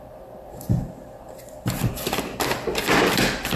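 Tarot cards being shuffled and handled, a quick run of flicking, riffling clicks starting about two seconds in, after a single low thump about a second in.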